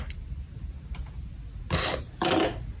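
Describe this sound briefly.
Small craft scissors snipping a strip of printed sticker paper, a few quiet separate cuts.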